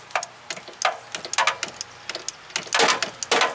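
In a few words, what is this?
ratchet wrench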